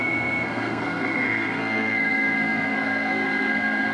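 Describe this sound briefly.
Boeing 767-300ER's General Electric CF6-80C2 turbofan engines heard from inside the cabin while the airliner climbs: a steady drone with a high whine.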